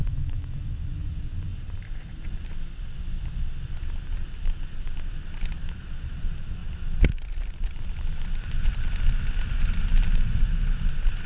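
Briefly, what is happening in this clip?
Wind buffeting the microphone of a camera on a fast-moving mountain bike, with the rumble of its tyres rolling over the path. A few sharp clicks and rattles from bumps cut through.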